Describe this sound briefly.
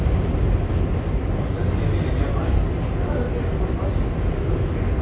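R188 subway car running on the elevated 7 line, heard from inside the car: a steady rumble of wheels on rail, with faint whines that slide slowly in pitch.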